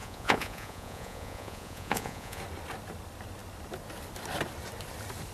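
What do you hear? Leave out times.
Plastic steering-column collar of a 1981 Ford F-150 being fitted back onto the column by hand: scattered light clicks and knocks of hard plastic against the column parts.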